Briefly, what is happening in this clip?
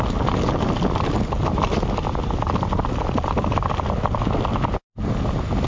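Wind buffeting the microphone of a handlebar-mounted action camera on a moving bicycle.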